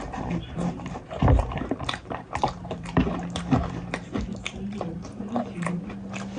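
Close-up chewing and crunching of a salad, with a fork clicking and scraping in a plastic bowl and a few louder knocks. A steady low hum runs underneath.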